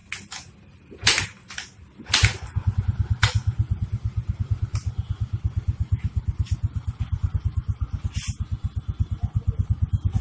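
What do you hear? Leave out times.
Yamaha Xeon GT125 scooter's single-cylinder fuel-injected engine idling with a steady rapid pulse, after a few knocks and clicks.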